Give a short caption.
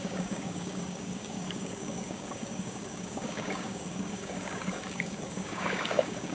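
Shallow stream running over rocks, with splashing as a person wades through the water toward the microphone.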